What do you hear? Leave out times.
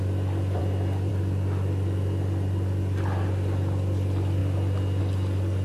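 A small engine running steadily with a low, even hum.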